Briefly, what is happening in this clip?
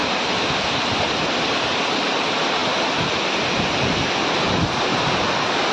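Steady rushing of a waterfall, with wind buffeting the phone's microphone in uneven low rumbles.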